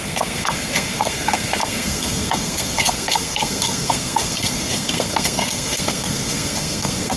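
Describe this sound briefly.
Wooden pestle pounding red chillies in a wooden mortar: a few scattered knocks.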